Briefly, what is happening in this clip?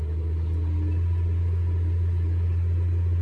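Steady low drone of a John Deere S670 combine, heard from inside its cab.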